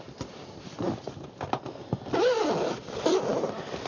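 A large #10 YKK zipper on a backpack's clamshell back panel being pulled open in one long run, starting a little over halfway through. Before it come a few light knocks and rustles of the nylon pack and its straps being handled.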